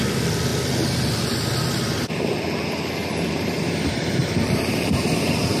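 Steady rumble and hiss of a moving vehicle, with a couple of short thumps near the end.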